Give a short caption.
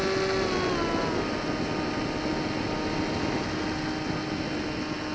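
Electric motor and pusher propeller of a Multiplex EasyStar RC plane, heard from a camera riding on the plane.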